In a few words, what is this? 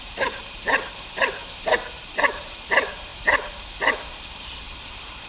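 dog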